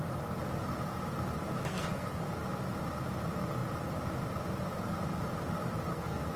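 Steady low hum of background noise, with one faint short click about one and a half seconds in.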